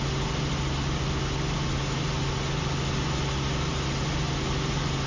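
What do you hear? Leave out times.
Helicopter in flight: loud, steady engine and rotor noise with a strong low hum that does not change.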